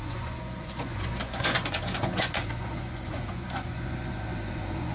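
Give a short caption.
JCB 3DX backhoe loader's diesel engine running steadily while the backhoe works through brush, with repeated short sharp cracks and clatter of branches and machinery throughout.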